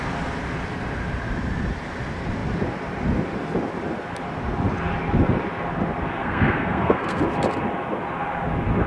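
Twin Pratt & Whitney PT6A turboprop engines of a Cessna 425 Conquest I running at low taxi power: a steady propeller drone with a faint turbine whine over an uneven low rumble.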